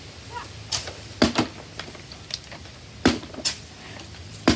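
Partly filled plastic water bottle being flipped and landing on a concrete floor with sharp knocks: three loud hits about a second and a half apart, with fainter taps between.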